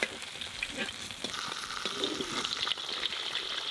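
Katla fish steaks sizzling and crackling in hot oil in a wide metal kadai, with short clicks from a slotted metal spatula against the pan and the fish as the pieces are turned.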